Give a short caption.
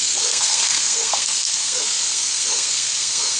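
Water sloshing and splashing as a man wades out of a shallow muddy stream.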